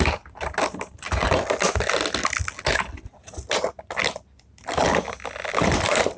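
Clear plastic doll packaging being squeezed and handled, crinkling and crackling in irregular bursts, with a short pause a little past the middle.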